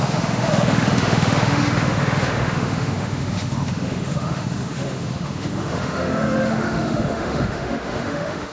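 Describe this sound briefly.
Roadside sound: men's voices talking indistinctly over traffic.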